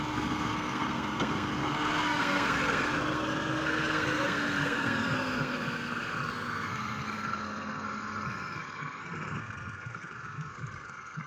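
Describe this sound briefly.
Tractor engine running under load to drive the hydraulic jack that tips a trolley, with earth pouring and sliding out of the raised bed.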